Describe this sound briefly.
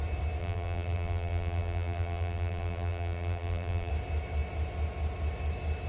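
EMD two-stroke diesel engines of WDG-4 and WDG-4D freight locomotives idling.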